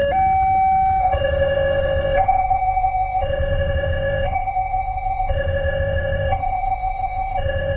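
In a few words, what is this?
crossing siren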